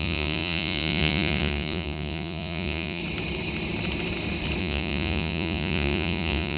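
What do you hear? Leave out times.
Motorcycle engine running on the move, its note rising and falling with the throttle, over steady wind hiss.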